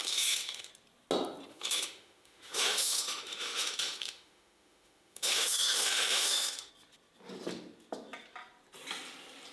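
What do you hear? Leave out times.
Kitchenware being handled: glass bottles and enamel pots and bowls clinking and clattering.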